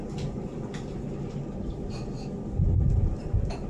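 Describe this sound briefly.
A few light clicks and knocks over quiet household background.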